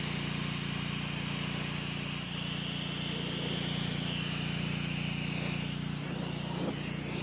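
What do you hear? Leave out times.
Pressure washer running steadily, a low motor-and-pump hum under the hiss of the spray jet hitting a lawnmower deck.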